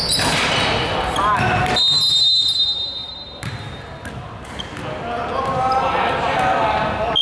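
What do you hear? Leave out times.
A basketball bouncing on a wooden gym floor in short repeated impacts, among players' voices.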